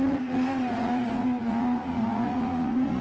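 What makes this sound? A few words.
car engine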